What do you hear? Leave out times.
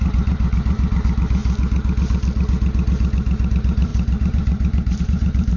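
2007 Suzuki Boulevard C90T's 1462 cc V-twin idling steadily through Cobra "Longs" aftermarket exhaust pipes, an even, rapid low pulse that holds the same pitch throughout.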